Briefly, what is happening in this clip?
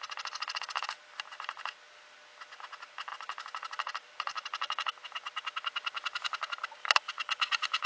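A serrated bread knife's teeth stroked rapidly with a leather strop, a fast rhythmic scraping with short pauses.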